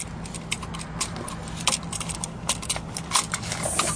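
Irregular small metallic clicks and clinks as a 50-amp receptacle, its steel mounting bracket and wires are handled and fitted together by hand.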